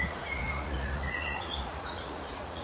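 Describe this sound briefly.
High-pitched bird calls.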